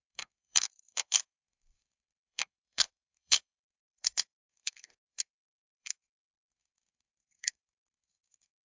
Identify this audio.
Sound effects > Other mechanisms, engines, machines
Glass Shards Moving
The sound of small glass plates and shards moving around. Made by taking the glass plates off of several small lanterns and moving them around. Could be useful for a character digging through glass, petrification, freezing sounds, or any variety of foley for spells.
sharp, window, movement, cracked, glass, shards, icy, ice, shard, freezing, frozen, pane, broken, dropped, petrification, shattered, petrify, statue